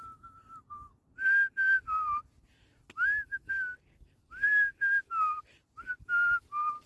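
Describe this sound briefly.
A child whistling a tune, a run of short notes stepping up and down in pitch.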